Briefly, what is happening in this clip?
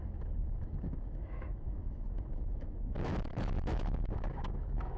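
Car cabin with steady road noise on a snowy highway.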